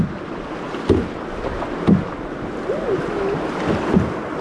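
Rushing water of river rapids around an open canoe, with paddle strokes thumping and splashing about once a second.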